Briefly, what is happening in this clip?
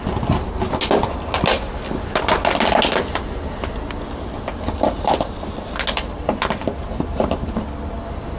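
Puppy chewing and pawing an empty plastic PET bottle.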